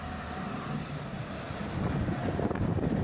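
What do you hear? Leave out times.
Diesel railbus running past close by.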